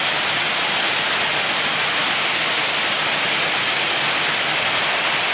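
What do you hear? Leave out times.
Very heavy rain falling steadily, a dense, even hiss with no break.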